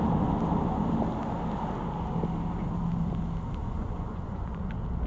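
Automatic car wash's overhead air-dryer blowers running with a steady rush and a low hum, growing a little fainter near the end as the car moves out from under them.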